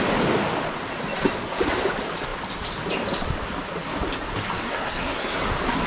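Small waves washing onto a sandy beach, with wind on the microphone and scattered light clicks and taps.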